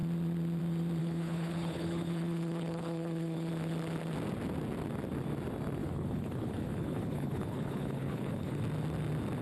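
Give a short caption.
Hexacopter's electric motors and propellers humming steadily, heard from the onboard camera.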